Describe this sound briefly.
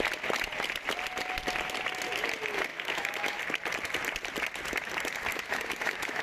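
Audience clapping steadily, a dense unbroken applause.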